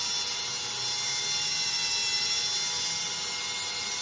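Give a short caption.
A few short spritzes from a hand spray bottle.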